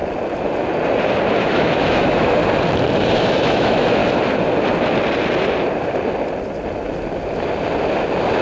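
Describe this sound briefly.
Wind rushing over a harness-mounted camera's microphone during paraglider flight, a steady roar that swells and eases with the airflow.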